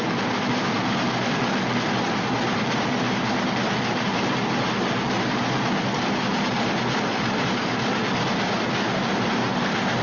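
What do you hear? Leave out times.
A large corps of marching drummers beating big drums with sticks together, in a dense, steady, fast rolling rhythm.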